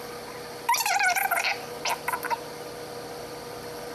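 A chair squeaking once, a high wavering squeal about a second in, followed by a few faint ticks.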